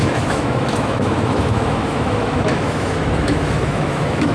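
About five light clicks and knocks from a metal PC case side panel being handled and pushed into place, over a faint steady low hum.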